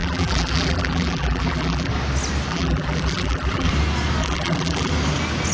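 Steady outdoor background noise with a low rumble and faint distant voices, and a couple of brief high chirps.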